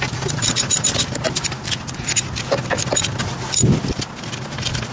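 Ratchet wrench clicking in quick runs as a 14 mm brake caliper bolt is worked loose, with a few more sharp metal clicks later and a dull knock near the end as the caliper is handled.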